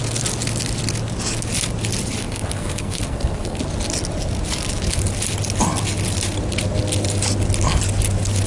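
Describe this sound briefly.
Dry leaf litter crackling and rustling in quick, irregular clicks, over a low steady hum.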